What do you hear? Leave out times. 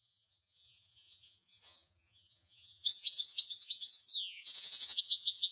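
European goldfinch singing strongly.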